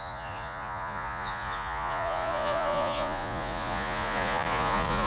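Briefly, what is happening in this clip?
Young hens making a few soft, drawn-out calls while they forage, with a few light clicks from scratching and pecking in the soil.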